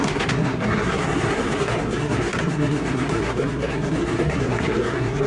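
A plastic zip-top bag of shredded cheddar rustling as the cheese is shaken out of it onto pasta: faint, steady rustling with small scattered ticks.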